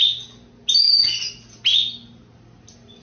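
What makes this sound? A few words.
canary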